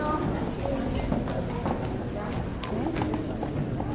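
Irregular light knocks and shuffling of children's feet on the stage risers, under a low murmur of young voices.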